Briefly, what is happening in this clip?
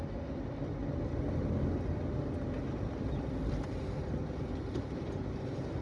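Steady low engine and road rumble of a car driving at a moderate speed, heard inside the cabin.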